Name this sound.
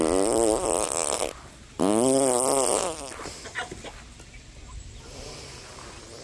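rooster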